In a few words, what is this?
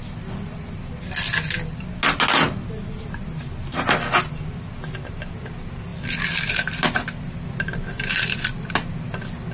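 faucet parts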